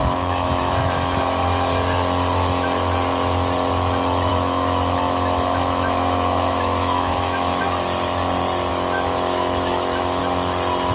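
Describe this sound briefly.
Motorized sprayer pump running steadily while its wand sprays liquid over a compost heap.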